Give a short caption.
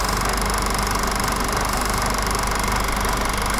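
Steady mechanical running noise with a constant hum and hiss, the sound of a film projector running while a silent home movie is transferred.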